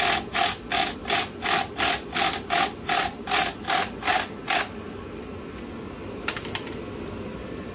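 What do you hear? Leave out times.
Hammering.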